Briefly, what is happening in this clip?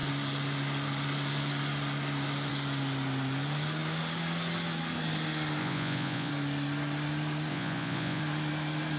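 An off-road trial vehicle's engine revving hard.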